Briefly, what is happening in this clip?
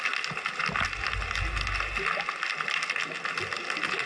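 Underwater ambient sound picked up through a submerged action-camera housing: a steady, dense crackle of tiny clicks.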